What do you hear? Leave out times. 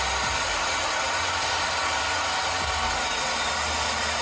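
Electric pipe threading machine running steadily.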